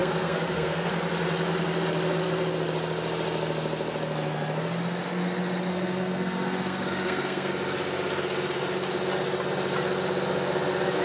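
John Deere 8330 tractor's six-cylinder diesel engine running steadily under load while pulling a disc cultivator through the soil. Its pitch rises slightly about halfway through.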